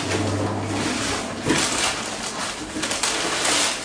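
Crumpled kraft packing paper rustling and crinkling irregularly as it is handled inside a cardboard shipping box.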